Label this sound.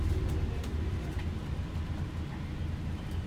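bus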